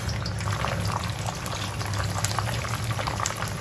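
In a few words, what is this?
deep frying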